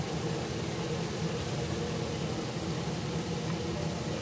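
Kitchen exhaust fan running: a steady rushing noise with a low hum, while shrimp fry in oil in a wok.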